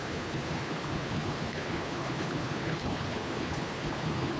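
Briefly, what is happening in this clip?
Steady rain falling, with scattered single drops ticking close by.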